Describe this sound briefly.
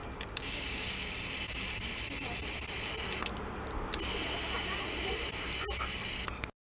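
Steady hiss from a handheld ultrasonic device working in a glass of water.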